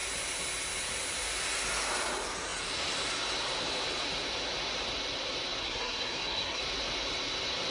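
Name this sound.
missile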